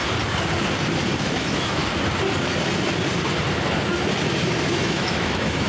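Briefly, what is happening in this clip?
Long CSX freight train of open-top hopper cars rolling past close by: a loud, steady rumble and clatter of steel wheels on rail.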